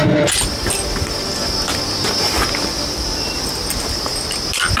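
Steady high insect buzz throughout, with a couple of sharp clicks near the start. Near the end comes a short sharp report, the loudest sound: a shot from a Howa Mini Action .300 Blackout rifle firing 190-grain subsonic rounds.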